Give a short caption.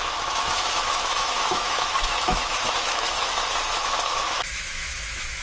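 Seasoned bracken fern sizzling as it stir-fries in a frying pan, its released liquid bubbling away in a steady hiss.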